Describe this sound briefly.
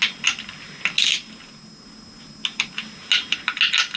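Socket wrench ratcheting in short, irregular runs of sharp clicks as the timing cover bolts are tightened to a 7 ft-lb torque spec.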